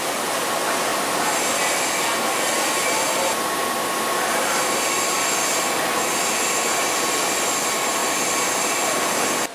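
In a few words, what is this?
machinery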